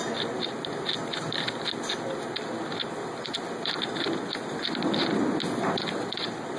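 Small metal nuts being threaded by hand onto a wheel hub's studs: faint, irregular light clicks and ticks of metal on metal, with a soft rustle of handling.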